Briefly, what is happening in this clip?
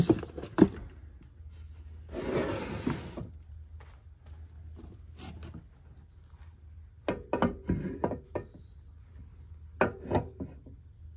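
Several groups of knocks and clunks as a VW air-cooled engine case and a slip-in cylinder are handled and set down on a wooden workbench.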